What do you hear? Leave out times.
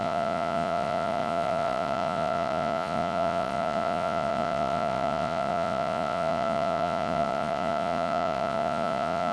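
Electric-vehicle quick charger running during a charge: a steady high-pitched electrical whine over a low hum, unchanging throughout.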